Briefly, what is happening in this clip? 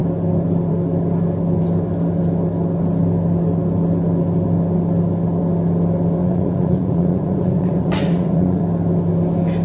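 Steady kitchen-appliance hum with a low tone and overtones, under faint, irregular clicks of a clove of garlic being cut into tiny pieces by hand over a bowl.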